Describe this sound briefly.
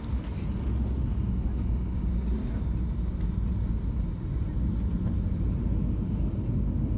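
Steady low rumble of an airliner rolling down the runway after landing, its engines and wheels heard from inside the cabin.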